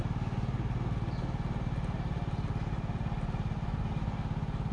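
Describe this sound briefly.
Motorcycle engine running at a steady speed, its low even firing note unchanging throughout, with light road and wind noise.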